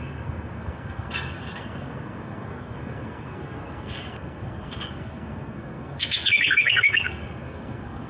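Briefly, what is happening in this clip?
Sooty-headed bulbul (kutilang) singing.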